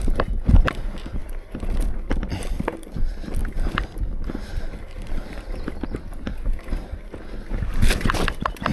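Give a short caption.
Mountain bike coasting down a dirt forest trail: tyre noise on loose soil with irregular knocks and rattles from the bike over bumps and roots.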